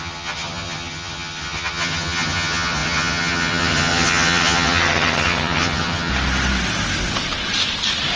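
Coffee-bean packaging line running: the steady mechanical hum and hiss of a multihead weigher feeding a vertical form-fill-seal bagger. A low rumble swells twice, and a brief sharp hiss comes about halfway through.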